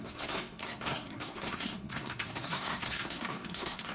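Plastic bag of shredded mozzarella crinkling and rustling as it is shaken and squeezed out over a dish, making rapid, irregular crackles.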